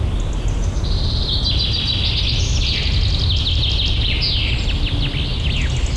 Reinhardswald, Deutschland, birds and airplanes - birds and airplanes
Fuldatal, Germany, 27 May